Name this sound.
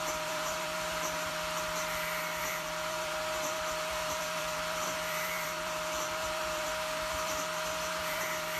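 angle grinder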